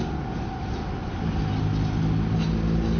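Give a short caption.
Premetro light-rail car running slowly along the street track toward the crossing, over steady traffic rumble.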